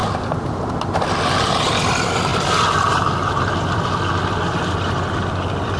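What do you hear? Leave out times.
Steady low rumble and hiss heard from inside a vehicle's cabin.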